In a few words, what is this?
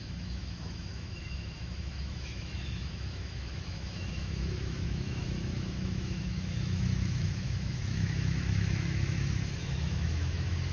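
rumble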